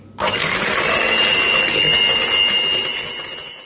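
Electric hand mixer switched on about half a second in, its beaters whirring through egg yolks and sugar in a plastic bowl with a steady high whine, then dying away near the end.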